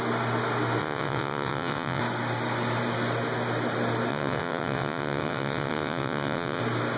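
A steady low mechanical hum over a hiss, like a nearby machine running continuously. A bird chirps a few times near the end.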